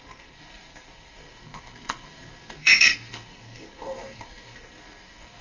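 A training clicker clicks once about three seconds in: a sharp double click as its metal tongue is pressed and released. In clicker training this marks the moment the dog does the wanted behaviour.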